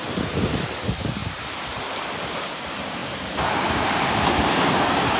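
Small sea waves breaking and washing up a sandy beach, with gusts of wind buffeting the microphone. The wash of a wave swells and grows louder about three and a half seconds in.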